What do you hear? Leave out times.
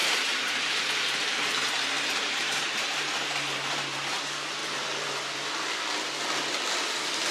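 N-scale model train running on the layout's track: a steady rushing hiss with a faint wavering motor hum beneath.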